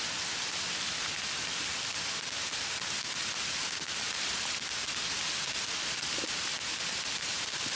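Steady rain falling, a constant hiss with irregular sharper ticks of single drops striking close by.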